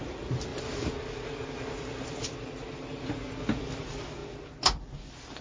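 Scania R truck's diesel engine idling with a steady low hum, heard inside the cab, with a few light clicks and knocks of handling against the cab fittings, the sharpest about four and a half seconds in.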